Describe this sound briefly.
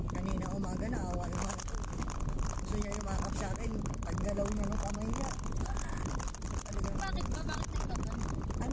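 Steady rumble of a car's engine and tyres heard from inside the cabin while driving.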